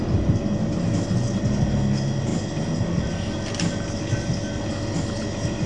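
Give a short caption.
Pasta machine running as a sheet of fresh egg-pasta dough is fed through its rollers and cutter, a steady mechanical rumble.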